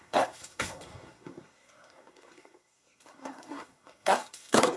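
Plastic toy monster trucks clacking against plastic ramps and launcher track. There are two pairs of sharp knocks about half a second apart, one pair near the start and one near the end, with faint rattling between them.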